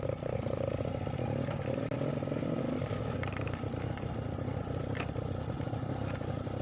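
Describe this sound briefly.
Motorcycle engine running steadily on the move, with a few scattered knocks and rattles.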